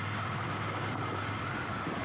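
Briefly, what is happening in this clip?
Ducati Scrambler's L-twin engine running at a steady pace over a bumpy, sandy dirt track.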